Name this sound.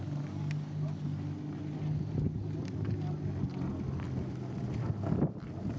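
vehicle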